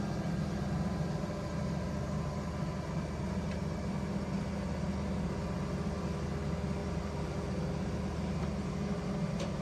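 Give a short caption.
Heavy diesel machinery running steadily: an asphalt paver laying tarmac while a tipper truck feeds it, with a constant low engine hum.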